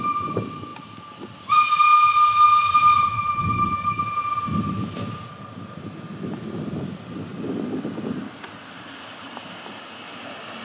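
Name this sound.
steam whistle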